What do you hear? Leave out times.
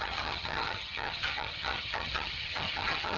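Rain falling steadily: a hiss with many small ticks of drops.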